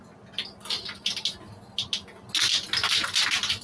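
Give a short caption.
Tama bobbins and threads being moved across a takadai braiding stand during a thread exchange, knocking and clattering in irregular clusters.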